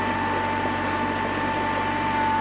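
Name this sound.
motor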